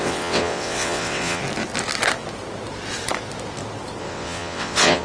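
Rollerski tip on a ski pole tapping and scraping on a concrete floor: scattered sharp clicks and scratches, with louder strikes about one and a half seconds in and about four and a half seconds in.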